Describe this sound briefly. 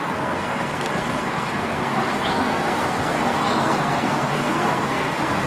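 Steady background ambience.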